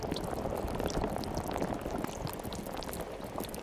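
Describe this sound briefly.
Steady bubbling, liquid sound: a continuous mass of small pops and fizz, with no speech. It serves as the background track of a subliminal audio.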